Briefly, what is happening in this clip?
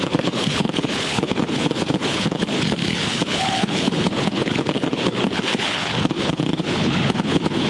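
Fireworks going off in a dense barrage, with bangs and crackling overlapping so closely that they merge into a continuous rumble.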